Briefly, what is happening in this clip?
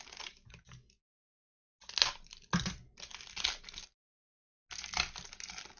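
Foil wrapper of a football trading-card pack being torn open and crinkled, in several bursts with short silent gaps between them.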